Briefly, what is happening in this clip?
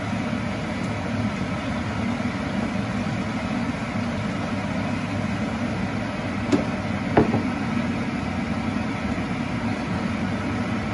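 Steady fan-like hum over a pan of vegetables and chicken liver simmering in broth on an electric stove.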